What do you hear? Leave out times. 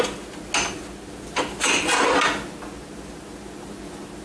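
Thin metal bracket clinking and knocking against a steel PC case as it is pushed into place by hand.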